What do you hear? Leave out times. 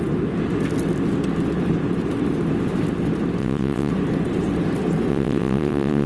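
Steady cabin noise of an Airbus A319 in flight.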